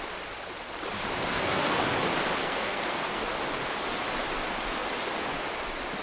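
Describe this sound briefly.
Steady, even rushing noise with no tone or rhythm, like surf or hiss, laid under a still slide.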